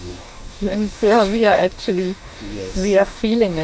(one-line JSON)
{"title": "Sebungwe Primary School, Binga, Zimbabwe - People in this area depend on fish...", "date": "2016-05-24 10:40:00", "description": "Mr Munenge, the headmaster of Sebungwe River Mouth Primary School describes the area of Simatelele Ward where the school is located and some of the local characteristics and challenges.", "latitude": "-17.75", "longitude": "27.23", "altitude": "502", "timezone": "Africa/Harare"}